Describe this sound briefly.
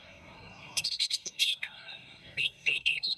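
Oriental magpie-robin singing loudly and energetically in a cage.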